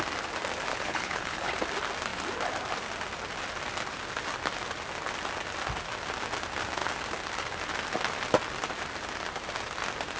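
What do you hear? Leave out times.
Steady rain falling on a Naturehike Air 12Y tent, with a few single sharper drop impacts standing out now and then.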